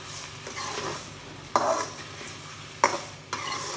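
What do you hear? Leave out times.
Chopped tomatoes and onions being stirred in a hot pan over a steady frying sizzle.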